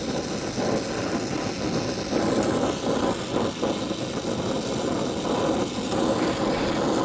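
Gas welding torch flame burning steadily, a continuous rushing noise, as it heats thin steel antennae for bending.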